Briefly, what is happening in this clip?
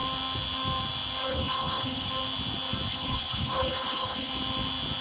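OpenBuilds CNC router carving a wooden sign: the spindle runs with a steady high whine while the bit cuts the wood.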